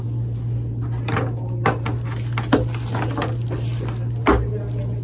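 A charging cord being wiped down and handled on a table: a few sharp knocks and clicks, the loudest about four seconds in, over a steady low hum.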